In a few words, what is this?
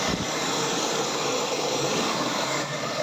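hot-air blower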